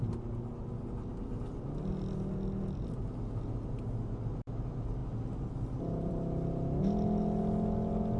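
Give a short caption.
Car engine and tyre/road noise heard from inside the cabin at highway speed.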